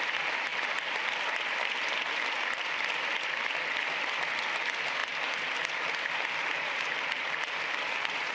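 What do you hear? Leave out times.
Audience applauding in a long, steady round of clapping.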